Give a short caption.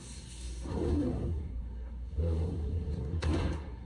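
Kitchen cabinet doors and drawers being handled.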